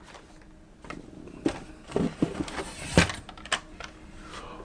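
Handling noise from carded Hot Wheels die-cast cars being taken out of their shipping case: a handful of light knocks and plastic clicks, the sharpest a little past three seconds in.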